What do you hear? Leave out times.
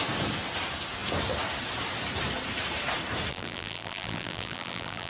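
Heavy rain pouring down in a windy storm, a steady dense hiss with a few sudden louder knocks or gusts.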